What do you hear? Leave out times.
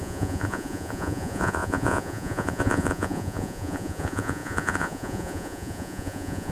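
Motorcycle on the move, heard from a bike-mounted camera: a steady engine and road rumble mixed with wind noise.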